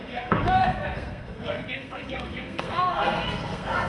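Indistinct voices calling out, with one sharp thud about half a second in.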